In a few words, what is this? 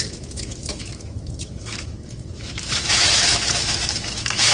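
dry pasta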